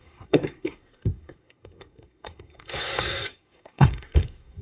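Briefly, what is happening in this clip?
Plastic casing of a cordless cattle clipper body being handled and unscrewed: scattered clicks and several heavy knocks.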